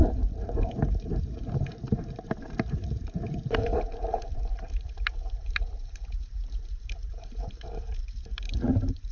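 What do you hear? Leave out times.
Muffled underwater sound picked up by a submerged camera: low rumbling water movement that swells and fades, with scattered sharp clicks and knocks.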